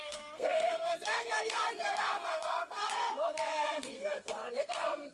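A group of voices singing and calling out together in a chant, with sharp hand claps recurring a few times a second.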